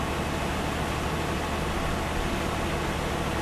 Vytauto pr., Kaunas, Lithuania - Large noisy device
A close-up recording of some kind of large air pump (or maybe generator, or other kind) device. Recorded with ZOOM H5.